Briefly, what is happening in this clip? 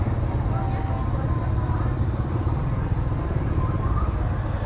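Busy market street: motorbike and scooter engines running and passing at low speed, over a steady low rumble and indistinct chatter of shoppers and vendors.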